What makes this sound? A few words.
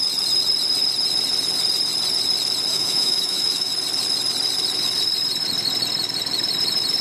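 car engine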